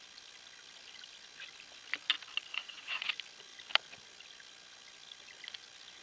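Underwater sound of a flowing river: a steady faint hiss with scattered clicks and crackles. The clicks bunch together in the middle, and the sharpest single click comes about three and a half seconds in.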